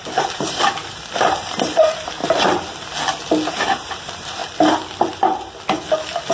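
Wooden spatula stirring and tossing poha upma with chopped vegetables in a steel kadai: an irregular run of scrapes and knocks against the pan, two or three a second, over a light frying sizzle.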